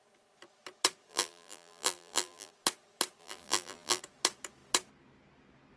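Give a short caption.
Small hammer tapping the rivets on a carpenter's square's handle, with the square resting on the steel anvil of a bench vise, peening the rivets to set them. A few scattered taps.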